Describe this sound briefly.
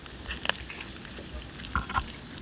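A cat chewing a raw fish.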